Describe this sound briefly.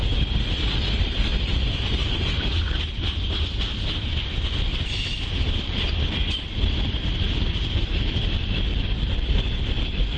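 Freight train passing close by.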